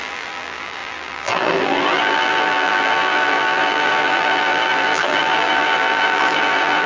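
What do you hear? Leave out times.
Kingston HL4000 engine lathe.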